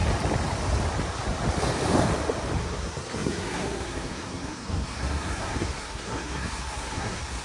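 Small wind-driven lake waves washing and breaking onto a sandy beach, with gusty wind buffeting the microphone.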